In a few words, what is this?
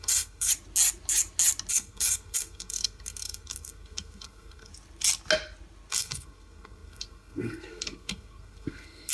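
ratchet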